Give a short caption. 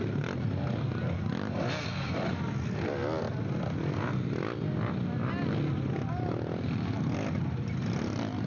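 Several dirt bike engines idling and revving as the bikes pull away one after another, with people's voices mixed in.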